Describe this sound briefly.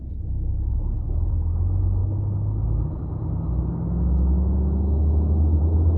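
Heavy truck's diesel engine heard from inside the cab while driving.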